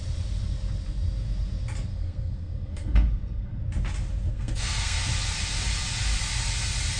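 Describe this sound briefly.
Inside the cab of an NS VIRM electric train: a low steady rumble with a few scattered clicks and knocks.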